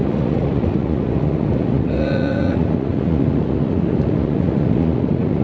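Steady engine and road rumble inside the cab of a semi-truck tractor unit on the move. About two seconds in, a short pitched sound lasts under a second.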